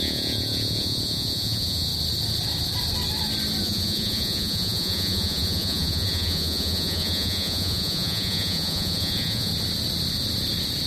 Iruhin East, Tagaytay, Cavite, Filippinerna - Tagaytay Iruhin East Valley #3
Sounds captured after dawn by the valley along Calamba Road between Tagaytay Picnic Grove and People´s Park in the Sky. Birds, insects, lizards, roosters waking up and dogs barking. Some traffic by this hour of late night/early morning. WLD 2016